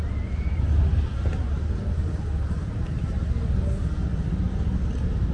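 Outdoor city street ambience: a steady low rumble with faint snatches of passers-by's voices.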